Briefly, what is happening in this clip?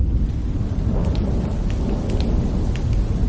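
Steady rain ambience: an even hiss of rainfall with scattered drops ticking, over a continuous deep rumble.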